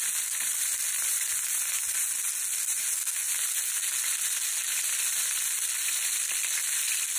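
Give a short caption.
Chicken leg quarters hitting hot oil in a nonstick frying pan.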